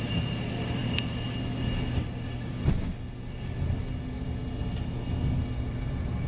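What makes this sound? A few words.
jet airliner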